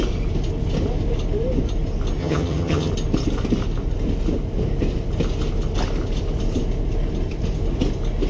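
Passenger excursion train rolling along the track: a steady, loud rumble of the cars with scattered clicks and clatter from the wheels on the rails.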